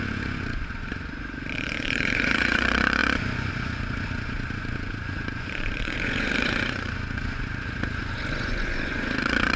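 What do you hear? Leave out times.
Big single-cylinder four-stroke supermoto engine heard from on board, repeatedly accelerating and easing off as the bike is ridden around a track.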